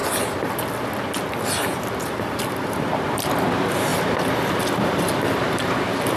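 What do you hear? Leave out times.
Close-up eating sounds of a person eating rice by hand: fingers mixing rice on a plate, and chewing with many small clicks and wet mouth noises.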